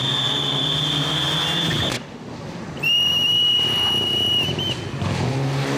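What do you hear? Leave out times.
Mitsubishi Lancer Evolution rally car's turbocharged four-cylinder engine at full throttle, its pitch climbing and dropping through repeated upshifts and downshifts over several passes.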